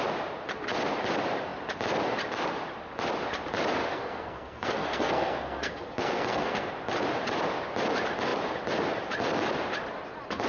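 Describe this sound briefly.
Consumer fireworks going off.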